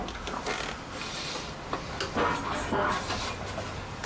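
Metal hand tools and mower parts clinking and knocking as they are handled, a few separate sharp knocks with the loudest about two seconds in.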